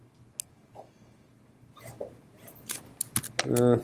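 A few faint, sharp clicks in a quiet room: one about half a second in and a quick cluster near the end. A short spoken "uh" follows right at the end.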